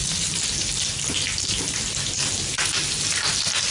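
Hot oil sizzling steadily in a frying pan as a tadka of mustard seeds, chana and urad dal, dried red chilies and curry leaves fries, with scattered crackles and a few sharper pops about three seconds in.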